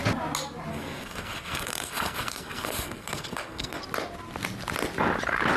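Chain crampon straps being fastened over a hiking boot: nylon webbing pulled through plastic buckles, with a run of irregular sharp clicks and scrapes and some rustling.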